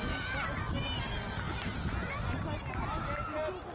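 Overlapping voices of children and adults calling out across the field, short high calls, with a few sharp knocks in between.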